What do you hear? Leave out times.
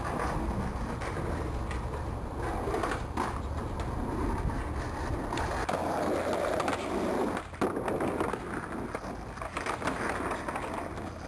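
Skateboard wheels rolling on asphalt, with scattered sharp clacks of the board hitting the ground as tricks are tried.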